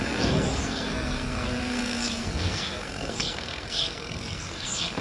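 Giant Reign mountain bike rolling on pavement: steady tyre and wind noise, with birds chirping now and then over it.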